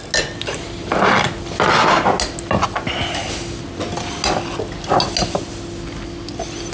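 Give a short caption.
Metal spoon and fork clinking and scraping against white porcelain plates and a glass salad bowl as salad is served, in short, irregular clinks with quiet gaps between.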